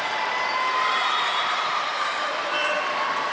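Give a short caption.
Loud, steady din of a crowded indoor volleyball gym: many voices shouting and cheering at once, with balls bouncing on the hardwood floor.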